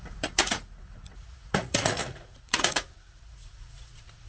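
A handful of sharp knocks and clanks of hardware being handled as the base of a telescopic antenna pole is lifted and moved, the loudest clusters about one and a half and two and a half seconds in, over a low steady background rumble.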